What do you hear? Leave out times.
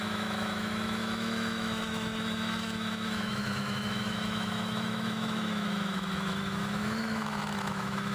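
Brushless motors and propellers of an SK450 dead-cat quadcopter in flight, heard close up from its onboard camera: a loud, steady multi-tone hum and whine whose pitch wavers slightly up and down as the throttle changes.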